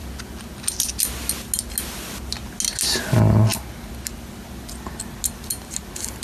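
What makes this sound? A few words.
fidget spinner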